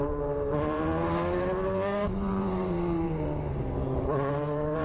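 Kawasaki Z1000's inline-four engine running under way, its note rising and falling with the throttle, with a short dip in pitch a little over two seconds in.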